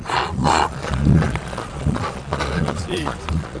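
Footsteps and breathing picked up by a baseball player's body mic as he moves across outfield grass, with two short breath-like bursts near the start and low, uneven thuds after.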